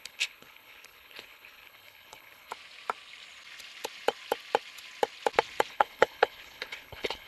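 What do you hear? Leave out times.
A knife chopping garlic on a board: a few heavy chopping knocks.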